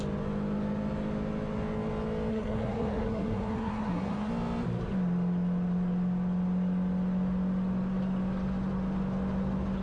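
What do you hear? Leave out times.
Racing Mini's engine at high revs.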